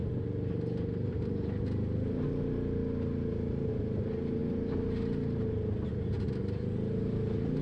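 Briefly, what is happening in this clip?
Polaris RZR XP 1000 side-by-side's parallel-twin engine working at low speed over rocks.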